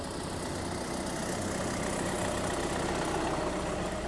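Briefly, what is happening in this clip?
A car engine running.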